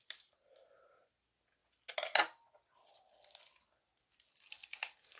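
Crisp lettuce leaves crackling as a lettuce wrap of grilled meat is folded in the hands, with a loud sharp crackle about two seconds in. Near the end comes a run of crunchy bites and chewing of the fresh lettuce wrap.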